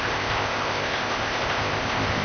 Chengguang Rd., Chenggong Township - Traffic, rain, Thunder
Traffic Sound, The sound of rain, Thunder
Zoom H2n MS+XY
Taitung County, Taiwan, 8 September 2014